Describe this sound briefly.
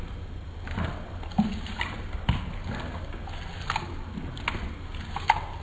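A Great Dane licking and lapping gravy from a foil pan: faint, irregular wet clicks and smacks of the tongue and mouth over a low steady hum.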